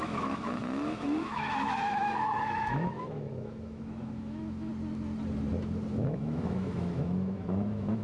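Tyres squealing from a car drifting, a wavering high squeal that stops about three seconds in. Under it a drift car's engine idles steadily, and voices and some revving follow near the end.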